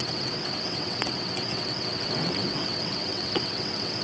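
Steady high-pitched whine over a low hiss of background noise, with a few faint clicks of computer keys being typed.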